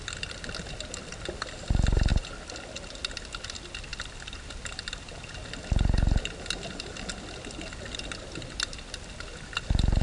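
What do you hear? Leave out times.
Underwater ambience picked up by a submerged camera.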